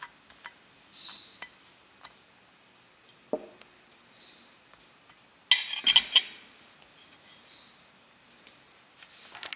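Table knife scraping and clinking lightly against a ceramic plate while spreading jam on a waffle, with a louder burst of clinks about five and a half seconds in as the glass jam jar and the knife are set down.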